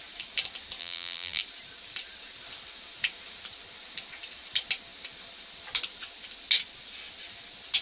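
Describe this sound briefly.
The tabs of a Dell Inspiron 13 7000 (7368) laptop's base cover snap loose one after another as a plastic scribe pries around the edge. About fourteen sharp clicks come at uneven intervals over a faint hiss.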